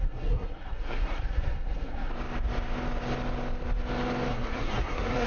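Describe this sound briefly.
Two tractors pass close by one after the other, each engine swelling as it nears and fading as it goes.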